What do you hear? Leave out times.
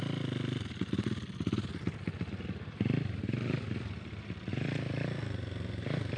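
Trail motorcycles revving as they climb a steep dirt hill, the engine pitch rising and falling again and again as the riders work the throttle.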